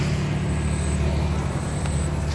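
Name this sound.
vehicle engine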